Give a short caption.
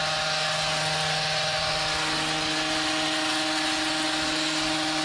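Stihl HS 56 C two-stroke gas hedge trimmer running steadily at high revs while cutting through a shrub.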